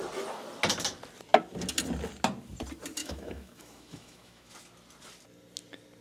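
A run of mechanical clicks, knocks and rattles from something being handled, lasting about three seconds, then dying away to faint ticks.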